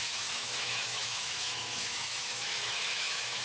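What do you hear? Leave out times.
Walk-behind drum floor sander running steadily, its abrasive drum grinding across plywood subfloor to level the lips between warped sheets.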